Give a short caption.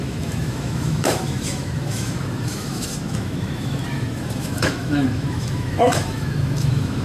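Burpee workout on a mat: scattered sharp slaps and knocks from hands and feet landing.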